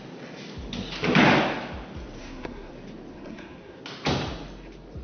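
A door being moved twice during a walk through an apartment: two short rushing noises about three seconds apart, the first the louder.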